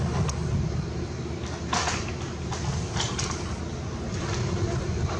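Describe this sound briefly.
Volvo tracked excavator's diesel engine running steadily as its bucket tears into a wooden building frame.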